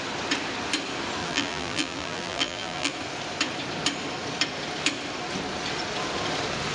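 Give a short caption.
Synchronous feeding conveyor running.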